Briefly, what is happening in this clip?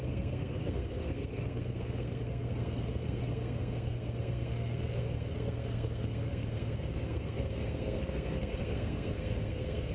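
Rotax 912 flat-four aircraft engine, fed by an AeroInjector, running steadily in flight together with its propeller, heard from inside the cockpit.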